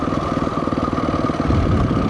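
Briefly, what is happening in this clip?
Dirt bike engine running steadily as it is ridden along, heard from a helmet-mounted camera.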